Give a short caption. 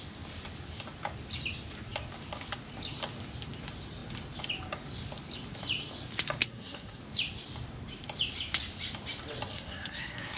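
Sparrows pecking seed off a plastic tray: many small irregular taps, with short high chirps scattered throughout.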